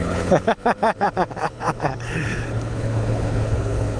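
Honda NC700X parallel-twin engine running at riding speed with wind rush, heard from a helmet camera. Over it, in the first half, comes a quick run of short rising-and-falling vocal bursts from the rider. In the second half the engine hum settles and grows slightly louder.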